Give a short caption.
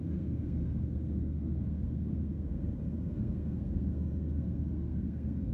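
Steady low rumble of jet engine and airflow noise inside the cabin of a Ryanair Boeing 737-800 in its climb after takeoff, holding even throughout.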